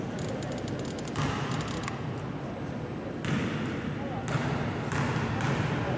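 People talking in a sports hall, with a few sharp knocks of a basketball bouncing on the hardwood court, mostly in the second half.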